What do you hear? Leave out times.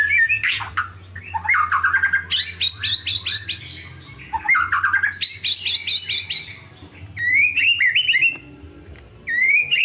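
White-rumped shama (murai batu) singing. It opens with varied whistled phrases.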